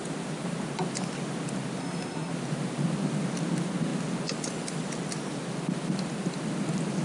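Footsteps through snow, with a few sharp clicks, the loudest about four and a half seconds in.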